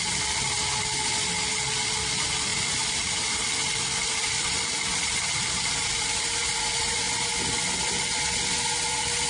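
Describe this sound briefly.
American Toy Airship Company Whizzer toy steam turbine running: steam jets from the small tube on its tin can boiler and spins the turbine wheel. It makes a steady hiss with a whining tone that drifts slightly in pitch.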